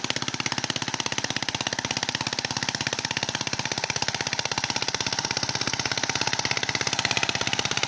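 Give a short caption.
The small engine of a walk-behind mud boat tiller runs steadily while the tiller works the mud of a flooded rice paddy.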